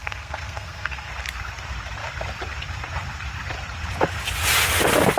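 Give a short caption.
Wind rumbling on the microphone, with faint small taps and crinkles of hands opening a food packet.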